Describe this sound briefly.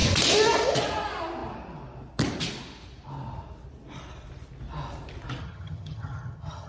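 Kendo strike: the sharp crack of a bamboo shinai hitting armour with a stamping foot on the wooden floor.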